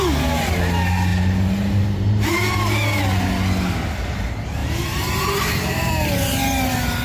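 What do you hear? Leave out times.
FPV freestyle quadcopter's motors and propellers whining, the pitch sweeping up and down several times as the throttle changes, over a steady low hum.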